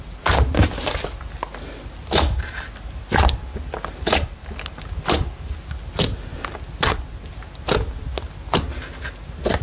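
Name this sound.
slime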